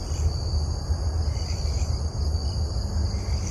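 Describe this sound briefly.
Chorus of crickets and other insects: a steady high-pitched trill.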